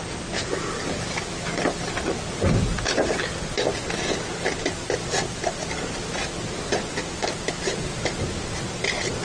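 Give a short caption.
Scissors cutting paper in short snips, an irregular series of small clicks.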